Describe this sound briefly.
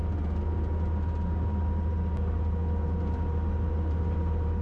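Takeuchi TL250 compact track loader's diesel engine and brush cutter running steadily under load while mowing wet grass, heard from inside the cab. A deep engine hum with a steady high whine over it.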